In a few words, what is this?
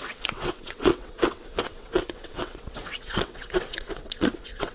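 ice eating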